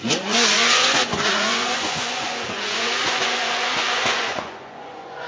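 Twin-turbocharged 8.3-litre V10 of a Dodge Viper SRT10 at high revs through a drift, with tyres squealing. The revs repeatedly dip and climb again, with sharp cracks. It drops away about four and a half seconds in as the car goes on up the hill.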